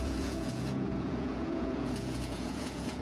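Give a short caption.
Electric arc welding on steel: the welding arc crackling and sizzling, the hiss growing stronger and weaker in patches as the bead is laid.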